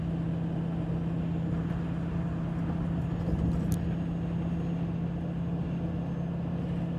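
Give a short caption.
Steady cabin noise of a vehicle driving at highway speed.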